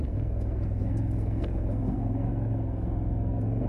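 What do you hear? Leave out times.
KTM 1290 Super Adventure's V-twin engine running at a low, steady pace on a dirt forest track.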